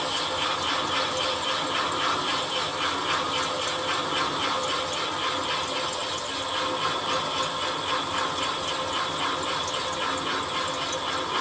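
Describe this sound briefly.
Metal lathe running steadily while a parting tool in a rear tool post cuts through cast iron bar, parting off a cylinder cover without chatter.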